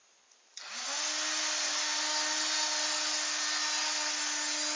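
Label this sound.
fan motor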